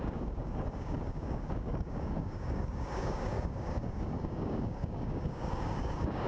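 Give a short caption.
Loud, steady wind rushing over an action camera's microphone at downhill longboarding speed, mixed with the low rolling rumble of urethane longboard wheels on asphalt.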